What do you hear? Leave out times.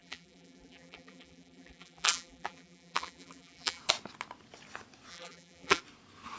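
A stack of Topps trading cards being handled and flipped through, cards sliding against each other with a series of irregular sharp snaps and taps of card edges.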